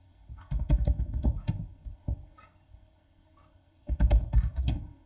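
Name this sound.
keyboard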